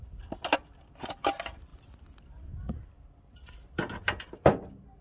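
Metal clanks and scrapes as the rocker cover is worked loose and lifted off the cylinder head of a Ford 2.3 V6: a few sharp knocks about a second in, and two louder ones near the end.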